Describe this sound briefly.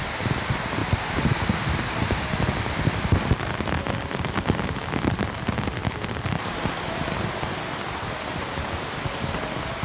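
Heavy rain falling steadily, with many sharp drips and splashes landing close by.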